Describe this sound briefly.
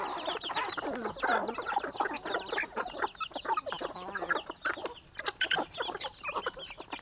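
A flock of chickens clucking while they peck at feed in a bamboo trough, with many short taps throughout.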